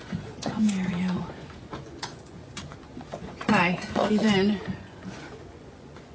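A woman's voice making two short wordless sounds, amid scattered light clicks and taps of handling a printer's power cord as it is plugged in.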